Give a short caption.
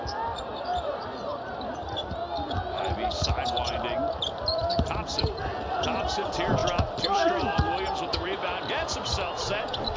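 Basketball being dribbled on a hardwood court during live play: many sharp ball bounces, with players' and coaches' voices calling out on court.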